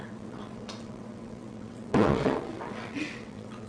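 A single sudden loud thump about two seconds in, over a steady low hum.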